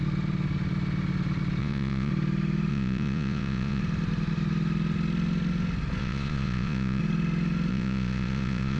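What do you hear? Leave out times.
Ducati Panigale V4S's 1,103 cc V4 engine and exhaust running at low revs, with several short rises and drops in pitch as the throttle is opened and closed.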